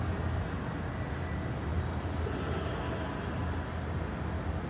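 Steady low rumble with a hiss above it: general airport background noise, with no single event standing out.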